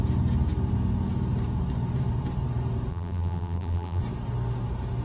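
Steady low background rumble with a faint constant hum tone above it.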